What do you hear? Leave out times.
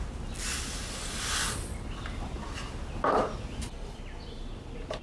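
Granulated sugar poured onto egg yolks in a glass bowl, a soft hiss.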